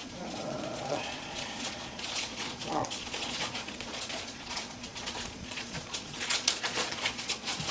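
Clear plastic wrapper crinkling and rustling in many small crackles as a replacement laptop keyboard is handled and unwrapped from it.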